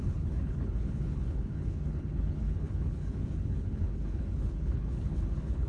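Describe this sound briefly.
Steady low rumble inside the cabin of a Boeing 737-800 rolling along the runway after landing: engine noise and the wheels on the pavement.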